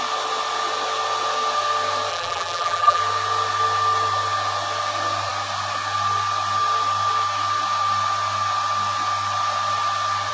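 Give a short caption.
Reverse-osmosis water purification plant running: a steady, unbroken rushing noise from its pump motor, with a constant high whine and a low hum.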